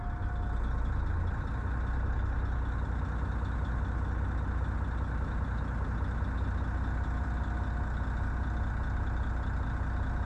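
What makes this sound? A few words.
diesel engine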